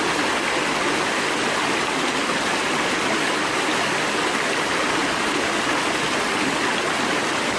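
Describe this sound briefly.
Running water, like a stream, making a steady, even rush with no change in level.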